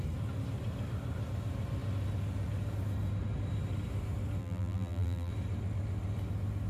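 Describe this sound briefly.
General Electric AGE-30 diesel-electric locomotive engine working as the train pulls away, a deep, steady chugging.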